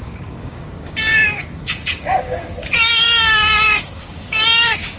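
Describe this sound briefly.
A cat meowing several times.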